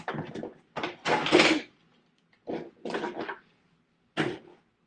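Cardboard box and plastic packaging rustling and knocking in several irregular bursts as a plastic dinosaur action figure is pulled out of its box. The loudest burst comes about one and a half seconds in.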